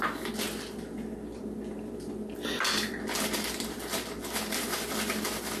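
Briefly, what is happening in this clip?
A plastic zip-top bag of soil being handled.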